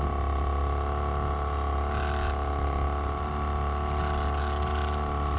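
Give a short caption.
Boat motor running steadily, a constant low drone with several steady tones. A few brief hissing bursts stand out over it.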